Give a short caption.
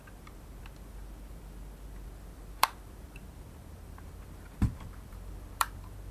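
Scattered sharp plastic clicks and taps, about a dozen at irregular intervals, as a DJI Mavic Air remote controller is handled and its casing pried open with a small tool, over a low steady hum.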